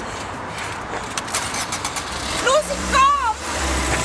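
Small van engine rumbling louder as the van pulls away, building from just under three seconds in. Overlapping it, a voice cries out in rising and falling high-pitched calls.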